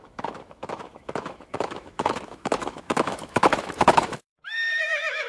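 American Saddlebred's hooves clip-clopping in a quick, even rhythm, about three beats a second, growing louder. The hoofbeats stop abruptly, then a horse whinnies: one long wavering call that falls in pitch and fades.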